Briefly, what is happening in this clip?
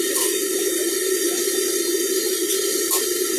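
Kachoris deep-frying in a large kadai of hot oil: a steady, even sizzle and bubbling, with a couple of faint clicks.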